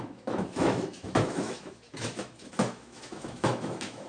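Cardboard shipping boxes being moved and torn open by hand: irregular scraping, rustling and tearing noises, with a sharper peak about once a second.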